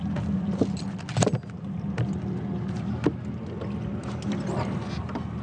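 Footsteps and knocks on a boat's carpeted deck and a storage hatch latch being worked and the lid lifted, a few sharp clicks and thumps, over a steady low engine hum.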